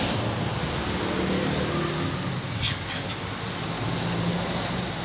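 Electric hand drill clamped in a bench vise, its motor running steadily and spinning a workpiece in the chuck, used as a makeshift lathe to turn an O-ring groove in a homemade PCP valve.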